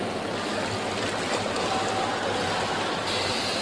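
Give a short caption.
Swimming pool water splashing and sloshing steadily as a child swims.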